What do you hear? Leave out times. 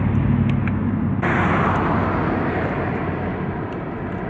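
Road traffic: a steady rush of passing vehicles with a low engine hum.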